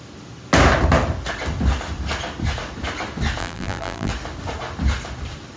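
A tennis ball lands in a plastic laundry basket with a sharp knock about half a second in, followed by a run of softer, irregular thuds of sneakers landing on the floor during jumping jacks.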